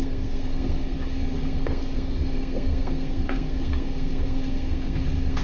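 Wet squishing of raw chicken pieces coated in egg and cornstarch being stirred with a wooden spoon in a stainless steel bowl, with a few sharp clicks of the spoon against the bowl.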